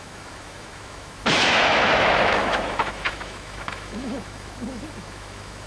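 A single gunshot fired into the air about a second in, with a long echoing tail that dies away over about a second, followed by a few faint clicks.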